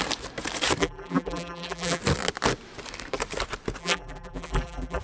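A cardboard shipping box being torn open by hand: a run of crackling rips and tears of cardboard, with rustling as the flaps are pulled back.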